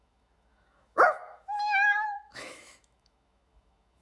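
An animal noise made by a person: a cat-like meow. A sudden rising yelp comes about a second in, then a drawn-out meow held at a steady pitch, ending in a short breathy rasp.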